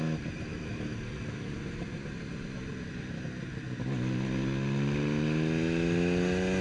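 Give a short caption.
Triumph Street Triple's 675 cc inline-three engine on the move.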